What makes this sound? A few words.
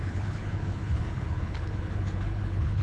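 van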